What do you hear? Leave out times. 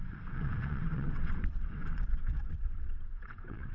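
Water rushing and splashing against a stand-up paddleboard riding a breaking wave, heard close up through a camera mounted on the board, with wind buffeting the microphone.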